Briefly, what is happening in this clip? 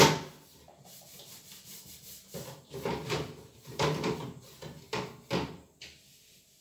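A cloth wiping the plastic inside of a small refrigerator: irregular rubbing strokes and knocks against the liner and door.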